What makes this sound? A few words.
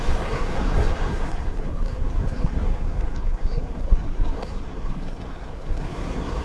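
vehicle engine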